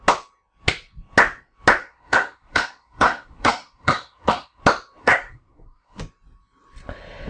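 A person clapping hands about a dozen times, roughly two claps a second and quickening slightly, then one softer clap.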